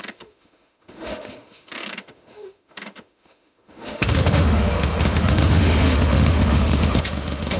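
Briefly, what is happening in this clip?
A few short scrapes and taps as the miniature model engine is handled.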